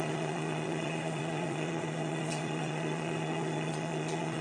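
A steady low electrical hum, with a few faint light ticks about two and a half seconds in and twice near the end: a small metal hook tapping the cassette mechanism while working a rubber drive belt onto the motor pulley.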